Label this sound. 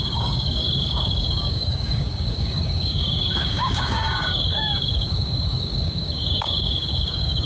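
rooster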